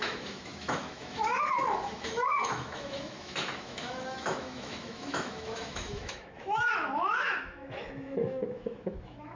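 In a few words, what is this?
child voice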